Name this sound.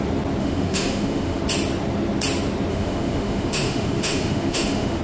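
laser welder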